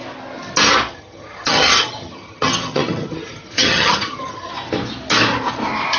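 Flat metal spatula scraping and knocking against a large metal tawa while stirring mutton pieces in oil, about five strokes roughly a second apart.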